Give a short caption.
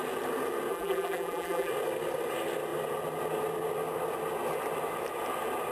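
A train running on the rails: a steady, loud rushing rumble of wheels on track that holds even throughout.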